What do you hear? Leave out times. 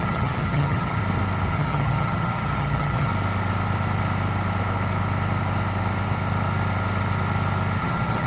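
An engine idling steadily at an unchanging speed.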